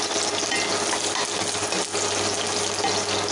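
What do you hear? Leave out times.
Garlic and onion pieces freshly added to hot oil in a nonstick pan, sizzling with a steady frying hiss and scattered small pops.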